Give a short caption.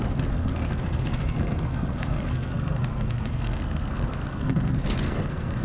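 Steady low rumble of a vehicle travelling at speed on a highway: road and wind noise with engine hum.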